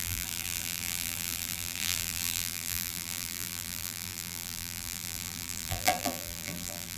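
Seasoned chicken breasts sizzling steadily in an oiled cast iron grill pan. About five and a half seconds in, metal tongs clatter briefly against the pan.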